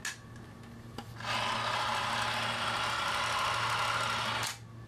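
Vintage spring-wound 16mm cine camera running. A sharp click comes first. About a second later the mechanism whirs steadily for about three seconds, then stops with a click.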